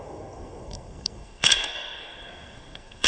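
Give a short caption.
Arsenal SLR-104FR, a Bulgarian semi-automatic AK-74-pattern rifle in 5.45x39mm, firing a long string of shots. Each crack trails off in echo.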